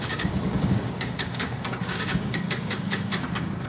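Bajaj Pulsar 125's single-cylinder engine idling steadily, its exhaust note heard from beside the bike.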